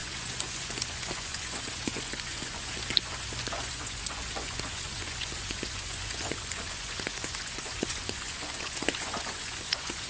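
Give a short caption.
Steady rain.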